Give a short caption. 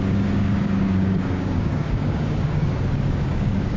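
Car driving at a steady pace, its engine hum and wind and road noise heard from inside the cabin.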